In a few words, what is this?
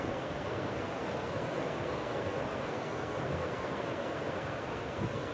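wind and surf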